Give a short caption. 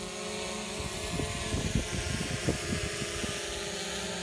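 DJI Mavic Pro quadcopter flying close overhead, its propellers giving a steady buzzing whine with several held pitches.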